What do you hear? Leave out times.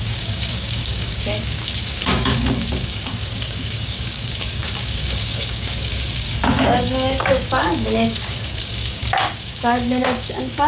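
Beef steaks frying in butter in a frying pan: a steady sizzling hiss with occasional pops and clicks.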